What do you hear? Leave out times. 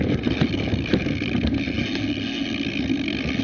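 Mountain bike riding down a dirt forest trail, heard from a bike-mounted action camera: steady tyre rolling noise and rattle with a continuous high whirr over it, and occasional small knocks from roots and rocks.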